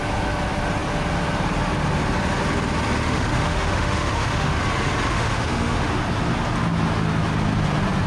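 Steady road-traffic noise, a continuous low rumble. Near the end it cuts off abruptly and carries on quieter.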